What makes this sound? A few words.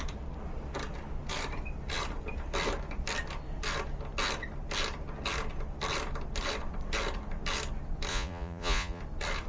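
ratchet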